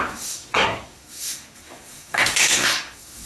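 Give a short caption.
Long thin wooden rolling pin (oklava) rolling yufka dough back and forth on a glass tabletop.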